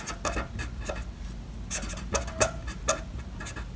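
Felt-tip marker writing on paper: faint, short, irregular scratching strokes as words are written by hand.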